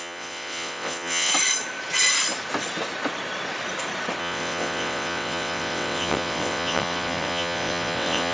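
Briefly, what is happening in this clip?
Steel wheels of a slowly moving passenger train squealing on curved track, in short high-pitched squeals over and over.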